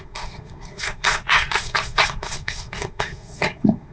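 A tarot deck being shuffled by hand: a quick, uneven run of short papery card flicks.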